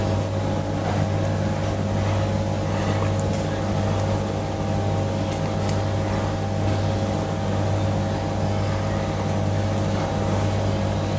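A steady low mechanical hum with a few faint soft ticks scattered through it.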